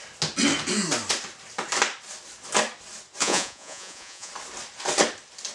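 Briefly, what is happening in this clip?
Cardboard shipping box and its packing being pulled open and handled: a run of irregular rustles, rips and scrapes.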